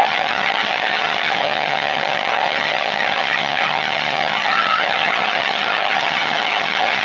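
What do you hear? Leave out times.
Static hiss from a Ranger 2995 CB base station receiving AM on channel 17 (27.165 MHz), with faint distant signals and steady whistling tones buried in the noise.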